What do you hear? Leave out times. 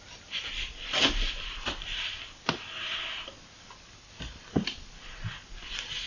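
Rustling and a few light knocks as a person climbs up and kneels on a wooden tabletop.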